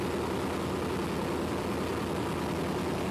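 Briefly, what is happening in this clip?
Chevy 350 small-block V8 with throttle body injection idling steadily.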